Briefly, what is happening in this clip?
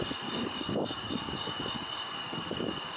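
Crickets chirping steadily in a high, evenly pulsing trill.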